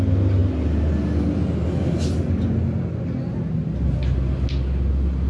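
Steady low rumble of a running motor vehicle engine, with a few short metallic clicks.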